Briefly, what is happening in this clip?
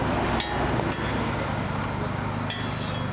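Metal spatula clicking and scraping against a flat griddle as toast sandwiches are shifted, a few sharp clinks over a steady low mechanical hum.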